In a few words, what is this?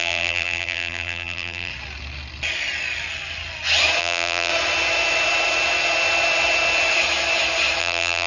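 power tool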